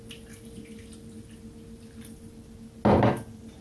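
Chicken broth poured from a measuring jug into a pan of thick sauce, faint dripping and trickling with small ticks, over a faint steady hum. A single loud knock about three seconds in.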